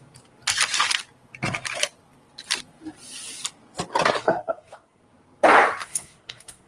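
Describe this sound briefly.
Baseball card packs in foil wrappers being pulled from their box and dropped onto stacks on a wooden table: a run of short crinkling and slapping sounds.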